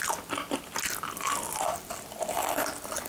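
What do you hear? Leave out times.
Crispy fried chicken drumstick being bitten and chewed: dense crunching and crackling of the fried coating.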